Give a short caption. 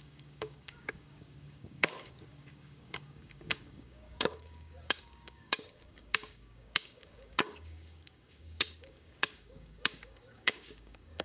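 Hand-forged axe made from a leaf spring chopping into wood on a log.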